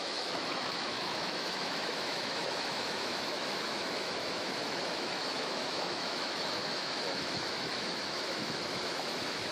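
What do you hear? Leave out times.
Muddy floodwater from a torrential downpour rushing down a village street, a steady, unbroken flow of water.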